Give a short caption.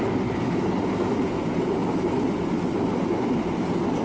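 Argo Parahyangan passenger train hauled by a diesel locomotive passing close by.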